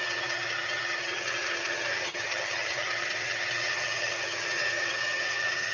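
Small handheld craft heat gun blowing hot air to dry chalk paste, its fan motor running with a steady high whine. One faint click about two seconds in.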